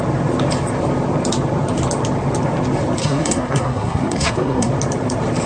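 A flat iron being worked over hair: scattered light clicks and rustles over a low steady hum, cutting off abruptly near the end.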